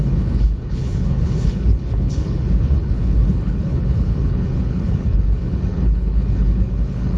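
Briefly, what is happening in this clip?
Steady low rumble of a car's road and engine noise heard from inside the cabin while driving on a snow-covered highway, with a few faint ticks scattered through it.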